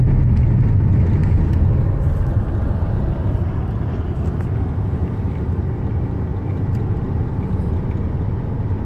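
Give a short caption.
Car engine and road noise heard from inside the cabin.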